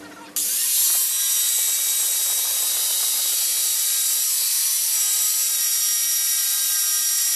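TACKlife TJS02A corded barrel-grip jigsaw starting about half a second in and running steadily, its motor whine over the rasp of the blade as it makes a 45-degree bevel cut through a wooden board.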